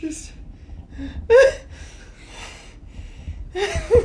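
A man gasping and breathing sharply, with one short, loud pitched cry about one and a half seconds in.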